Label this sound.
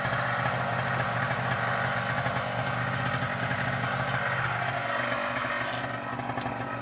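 paramotor engine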